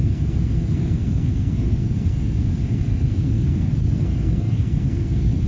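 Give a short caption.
Steady low cabin rumble inside a Boeing 777-300ER airliner on descent: engine and airflow noise heard through the fuselage, unchanging in level.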